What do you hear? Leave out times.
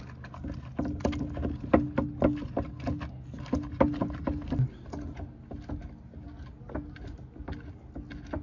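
Utensils clicking and knocking in a quick, irregular run, opening with two sharp knocks, over a steady low hum.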